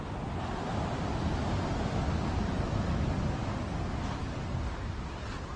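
Surf breaking and washing up a pebble-and-sand beach, swelling about a second in and easing off toward the end, with wind rumbling on the microphone.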